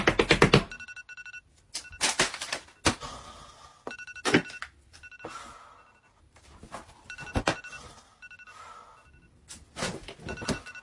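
An alarm beeping over and over in short bursts of high tones, broken by several loud bangs.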